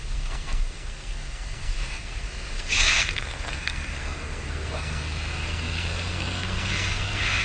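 Traffic on a wet road: a low, steady engine rumble that grows stronger in the second half, with a brief louder rush about two and a half seconds in.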